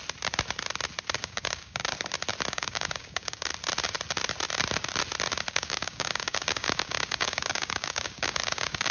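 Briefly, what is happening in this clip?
Ground fountain firework spraying sparks: a continuous loud hiss packed with dense, rapid crackling.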